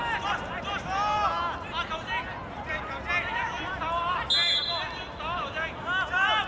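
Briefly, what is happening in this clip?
Referee's pea whistle blown in five short blasts, spread through the stretch, over the shouting voices of youth footballers.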